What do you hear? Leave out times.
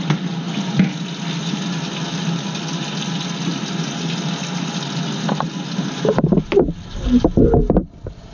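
Kitchen faucet running steadily into a stainless steel sink, water splashing over chopped cabbage being rinsed in a plastic bowl.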